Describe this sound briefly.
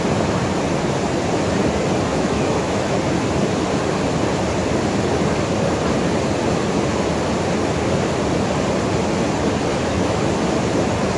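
Steady, unbroken rush of a small waterfall pouring into its plunge pool.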